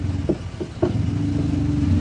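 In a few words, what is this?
engine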